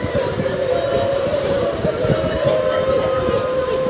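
A woman's voice wailing in long, held, slightly wavering cries of mourning, the lament that closes the Karbala narration.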